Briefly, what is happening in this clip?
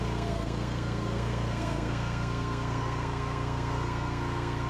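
Micro excavator's small engine running steadily while the boom and bucket work, its note shifting now and then as the hydraulics are loaded.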